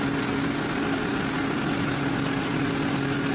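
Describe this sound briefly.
A steady machine hum with a few steady tones that runs without a break, from a running motor or fan.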